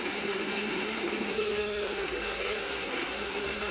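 Electric mixer grinder with a steel jar running steadily, churning collected milk cream toward butter for ghee. It makes an even motor hum throughout.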